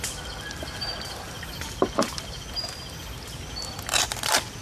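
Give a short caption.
Large knife cutting a whole raw chicken open along the backbone.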